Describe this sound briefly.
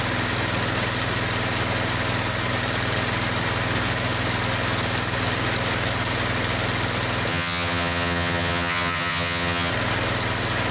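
Pressure washer running steadily, its motor-driven pump humming under the hiss of the water jet rinsing a scooter.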